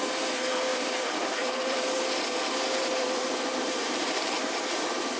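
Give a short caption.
Pressure washer spraying water onto a soapy car wheel and tire: a loud, steady hiss of spray with a faint steady hum underneath.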